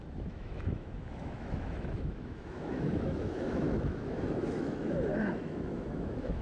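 Ocean surf surging and washing against a rock ledge, with wind buffeting the microphone; the wash grows louder about three seconds in.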